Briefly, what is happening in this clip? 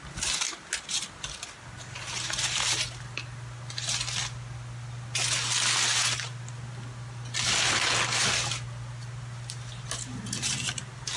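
Paper banknotes rustling and crinkling as they are handled and counted, in a dozen or so short bursts, over a steady low hum.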